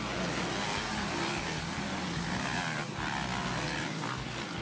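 Several motocross bikes racing, their engines revving up and down in pitch as they accelerate and take the jumps.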